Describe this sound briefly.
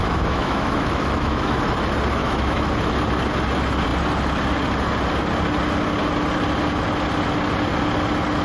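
Paccar 460 bhp Euro 6 diesel engine of a DAF XF106 tractor unit idling steadily.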